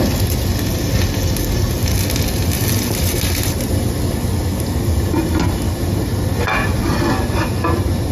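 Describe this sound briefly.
Large aluminium pot of water heating on a gas stove with a steady hiss, with a few sharp metallic clinks and knocks against the pot.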